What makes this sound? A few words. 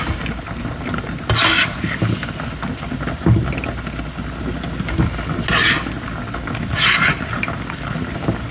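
frying pan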